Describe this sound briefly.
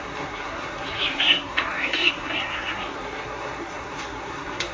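Pet budgerigars chattering in short chirps and warbles, broken by a few brief, louder squawks, over a steady low background hum.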